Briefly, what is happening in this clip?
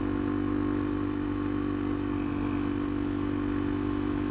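Motorcycle engine accelerating through the gears.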